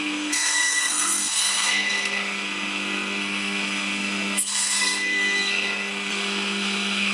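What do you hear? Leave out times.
Table saw starting up and running.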